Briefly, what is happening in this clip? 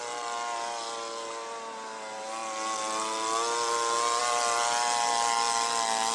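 Radio-controlled model airplane's engine and propeller running in flight, the pitch slowly rising and falling as the plane passes and turns.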